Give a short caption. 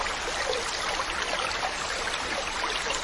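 Running water: the steady rush of a stream, with no change in character.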